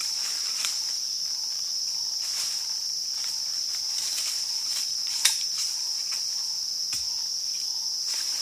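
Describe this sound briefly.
A steady, high insect drone fills the forest, while footsteps crunch and rustle through dry bamboo leaves and twigs.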